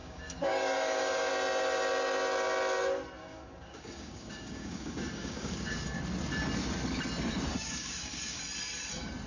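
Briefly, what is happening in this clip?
Union Pacific diesel locomotive's air horn sounding a chord in two long blasts.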